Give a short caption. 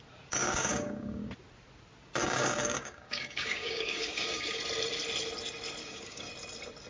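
Coloured decorative pebbles poured into an empty glass fishbowl, clattering and ringing against the glass in several short bursts.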